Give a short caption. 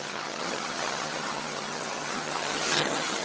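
Ocean surf.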